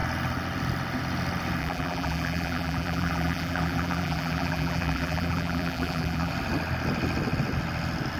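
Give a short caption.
Farm tractor engines running as an Allis-Chalmers tractor and a John Deere tractor work against each other on a chain.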